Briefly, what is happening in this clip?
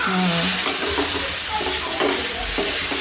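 A wooden spatula stirring and scraping noodles in a nonstick frying pan, with the food sizzling steadily in hot oil. Several sharp knocks and scrapes of the spatula against the pan cut through the sizzle.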